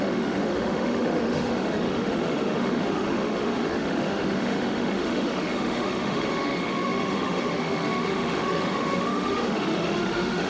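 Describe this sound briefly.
Madrid Metro 3000-series trains running through an underground station: a continuous rail rumble with a steady hum, and an electric traction whine that falls in pitch as a train brakes in.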